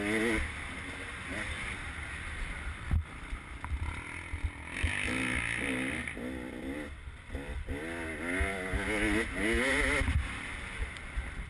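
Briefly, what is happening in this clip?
Off-road motorcycle engine revving up and falling back over and over as the rider accelerates and shuts off between turns on a tight woods trail, with a rumble of wind and terrain and a few sharp knocks from bumps.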